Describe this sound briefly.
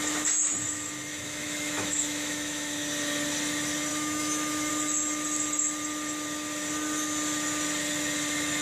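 Trawler's engine and hydraulic net drum running steadily while the bridles and net are wound in: a constant machine drone with a steady hum.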